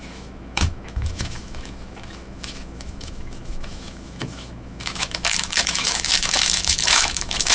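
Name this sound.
card pack wrapper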